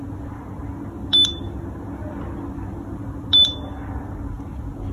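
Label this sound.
barcode scanner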